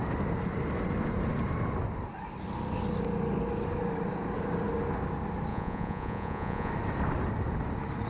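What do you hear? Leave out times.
Onboard sound of a rental go-kart being driven hard around a track: its motor's pitch rises and falls as it speeds up and slows for corners, over a steady rumble of tyres and wind.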